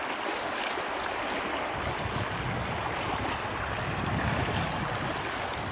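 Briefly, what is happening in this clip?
Shallow river running fast over a stony riffle, a steady rush of water, with low wind rumble on the microphone at times.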